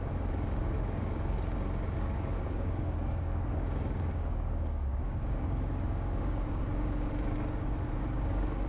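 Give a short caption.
Kawasaki KLR650's single-cylinder four-stroke engine running steadily under way, its note shifting a couple of times as the throttle changes.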